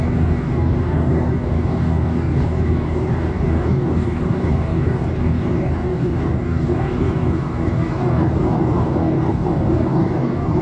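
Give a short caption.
Cabin noise of a Boeing 737-800 climbing: the steady rush of its CFM56 jet engines and airflow heard from inside the cabin.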